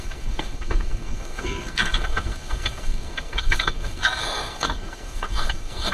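Metal tripod sprinkler stand being set up, its legs knocking and rattling as they are spread and adjusted: a string of irregular metallic clicks and clanks.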